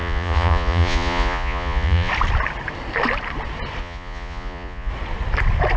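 Wind rumbling on the microphone, with faint rustling and a few soft short sounds scattered through it.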